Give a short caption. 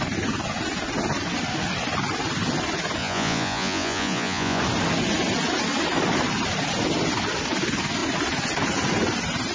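MH-60R Seahawk helicopter's rotor and turbines running as it hovers over a ship's flight deck and sets down, a steady rushing noise mixed with wind on the microphone.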